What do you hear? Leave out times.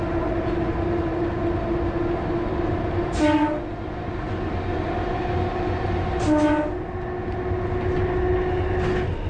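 Vintage electric train running, its traction motors whining steadily over the rumble of the running gear, the whine creeping slowly up in pitch.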